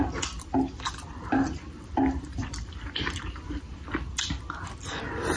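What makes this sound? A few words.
chewing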